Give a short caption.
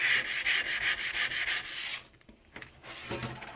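Wet abrasive paper on a sanding block rubbed quickly back and forth over the painted metal of a post box, in long runs of rapid strokes.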